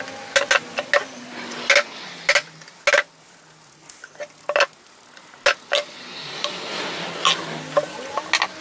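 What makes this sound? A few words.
clicking objects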